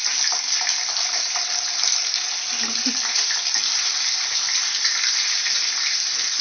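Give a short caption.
Meat frying in hot oil in a frying pan: a few clicks of tongs and utensils.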